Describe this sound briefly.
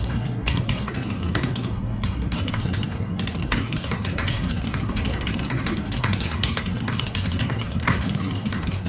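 Continuous typing on a Salamander TKL mechanical keyboard with unlubed, well broken-in stock Cherry MX Brown tactile switches, a PBT plate in a sandwich mount with no dampening, and Cherry-profile POM keycaps: a steady, dense stream of key clacks.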